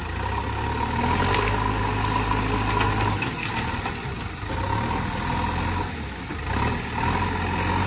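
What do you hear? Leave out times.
Diesel engine of a JCB 3DX backhoe loader running, its pitch stepping up and down several times as the machine works.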